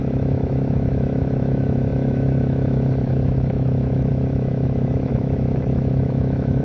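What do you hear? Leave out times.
Bajaj Pulsar NS200's single-cylinder engine running steadily at cruising speed, about 40 km/h, heard from the rider's seat.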